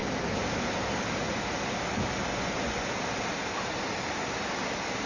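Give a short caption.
MD-83 on its takeoff roll and climb-out, heard inside the cabin: the rear-mounted Pratt & Whitney JT8D engines at takeoff thrust and the rushing air make a loud, steady noise.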